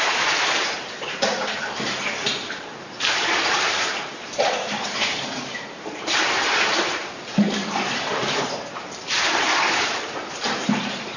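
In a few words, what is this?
water splashing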